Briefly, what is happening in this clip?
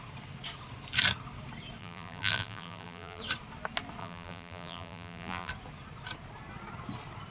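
Fresh leafy greens being sliced by hand against a fixed curved boti blade.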